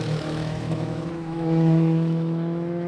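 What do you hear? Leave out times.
Folkrace hatchback race cars on a dirt track pass one after another with their engines revving hard.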